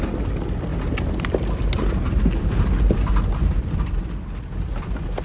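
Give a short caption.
Off-road SUV driving slowly over a rough gravel track, heard from inside the cab: a steady low rumble with frequent small knocks and clicks.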